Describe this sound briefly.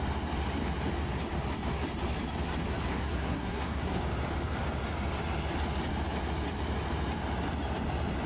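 Diesel engines of a Sonalika and a Mahindra Novo tractor running hard under heavy load in a tug-of-war, a steady deep rumble with rapid firing pulses. The rear tyres spin in the loose dirt.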